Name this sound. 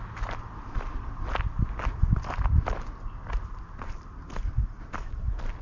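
footsteps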